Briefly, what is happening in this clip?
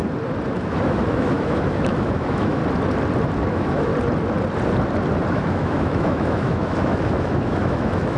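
Steady rumble of a passing Rhine inland cargo ship's diesel engine, mixed with wind buffeting the microphone.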